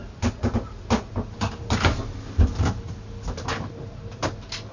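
Irregular light knocks and clicks, about a dozen in a few seconds, from someone moving about inside a boat's cabin.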